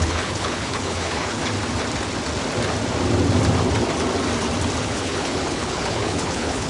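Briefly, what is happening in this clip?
Steady rain falling on pavement and lawns, an even hiss throughout.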